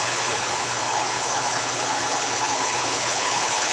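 Server cooling fans running in a rack room: a steady rushing noise with a thin whine, growing a little louder near the end.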